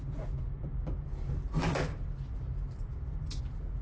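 Hands handling a cardboard trading-card box, with one short knock about two seconds in, as of the box being set down on the table, over a steady low hum.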